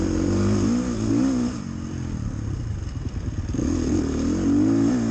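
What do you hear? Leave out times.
Dirt bike engine ridden hard off-road, its pitch climbing in repeated surges as the throttle is opened and dropping back in between.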